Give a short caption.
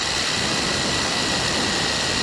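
WLtoys 144001 RC buggy's electric motor and gears whining, picked up by the onboard camera with tyre and wind noise beneath.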